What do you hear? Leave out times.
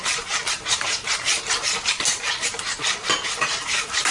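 Wire whisk beating eggs, salt and cooking oil in a metal pot.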